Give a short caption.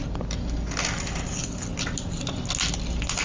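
Scattered short crinkles and clicks of a smartphone battery pack and its flex cable being lifted out of the opened Samsung Galaxy S25 and turned over in the hands.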